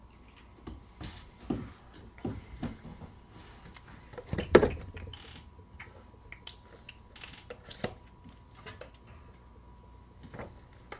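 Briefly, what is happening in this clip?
Gloved hands handling and opening a cardboard trading-card box: scattered taps, rubs and rustles of card.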